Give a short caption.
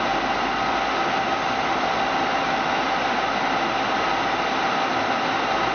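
Wadkin CNC portal mill running, a steady machine whine with several held tones over an even hiss.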